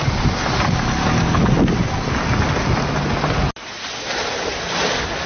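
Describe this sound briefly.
Wind buffeting the microphone.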